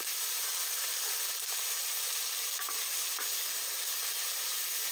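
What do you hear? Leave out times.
Chicken pieces frying in an iron wok over a wood fire: a steady sizzle, stirred with a ladle, with occasional sharp clicks and ticks.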